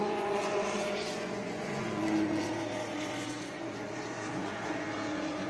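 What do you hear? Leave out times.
Race car engines running on a circuit, several at once, their pitch rising and falling as the cars accelerate and lift off.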